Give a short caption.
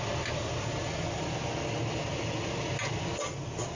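A steady fan-like running noise, as of a kitchen extractor, with a few sharp clinks of a utensil against cookware as the chicken stir-fry is served.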